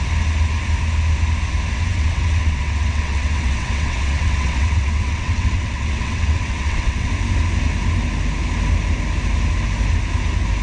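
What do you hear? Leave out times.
Sonex light aircraft in flight: the engine and propeller drone steadily under a heavy rush of wind and low rumbling buffeting on a microphone mounted under the wing.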